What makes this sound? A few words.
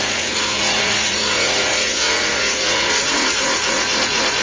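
power drill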